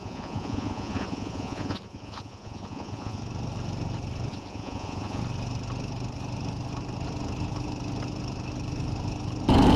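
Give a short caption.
SnowDog motorized toboggan's engine running as the machine travels over snow.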